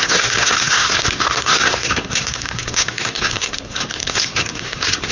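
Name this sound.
plastic packaging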